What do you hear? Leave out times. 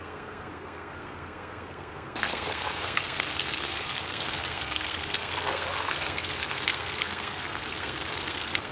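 Salmon pieces deep-frying in hot oil in a pot: a dense sizzle with many small crackles.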